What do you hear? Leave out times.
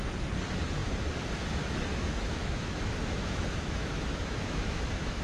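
Huka Falls: the Waikato River pouring out of its narrow volcanic-rock ravine over the falls into the churning pool below, a steady, loud roar of rushing water that does not change.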